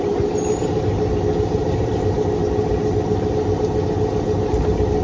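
Small boat's motor running steadily, a constant hum with one even mid-pitched tone over a low rumble.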